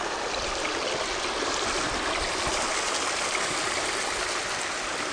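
Mountain creek water running, a steady even hiss with no breaks, easing slightly near the end.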